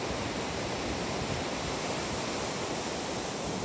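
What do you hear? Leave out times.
Ocean surf breaking and washing up a sandy beach: a steady rush of water.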